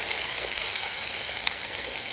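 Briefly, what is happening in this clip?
Food frying in a pan on a camping spirit stove.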